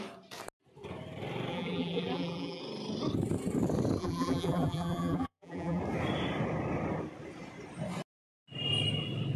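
Motor scooter ridden slowly in traffic: the small engine running under a dense wash of road, wind and traffic noise. The sound drops out abruptly three times, at cuts between short clips.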